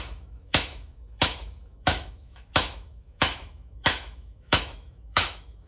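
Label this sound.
hammer on anvil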